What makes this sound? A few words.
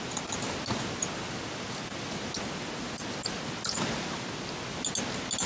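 keyboard and mouse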